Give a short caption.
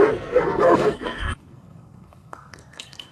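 A pack of Kangal dogs barking together, many voices overlapping in a dense, continuous chorus.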